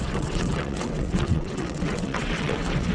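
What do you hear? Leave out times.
Water lapping and slapping against a model sailboat's hull at the dock, with wind on the microphone and scattered small knocks.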